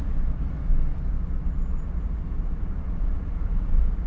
cologne, innere kanalstrasse, traffic in zhe morning - cologne, innere kanalstrasse, traffic in the morning
soundmap: köln/ nrw
im berufverkehr morgens
project: social ambiences/ listen to the people - in & outdoor nearfield recordings
9 June